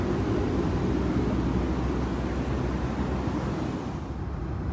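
Steady rushing cabin noise inside a Boeing 757-200 airliner in flight, the airflow and engine roar heavy in the low end. About four seconds in, the hiss becomes duller.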